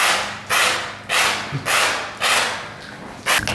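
Homax aerosol popcorn-ceiling texture spray can hissing in six short, evenly spaced bursts, about two a second, each cutting in sharply and fading. A few sharp clicks follow near the end.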